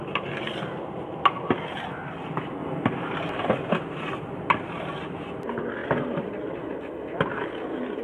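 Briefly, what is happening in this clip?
Long metal stirrer scraping and knocking against the side and bottom of a large aluminium cooking pot, stirring roasting semolina and sugar syrup.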